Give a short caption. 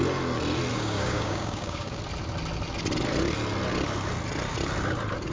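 Honda Super Cub 90cc single-cylinder four-stroke engine running steadily just after being started.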